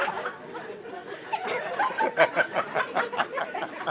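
Audience laughing, in many short broken bursts that grow thicker in the second half.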